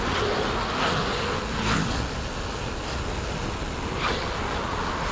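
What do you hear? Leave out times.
Road traffic heard from a moving bicycle, cars and scooters passing, with wind rumbling on the microphone.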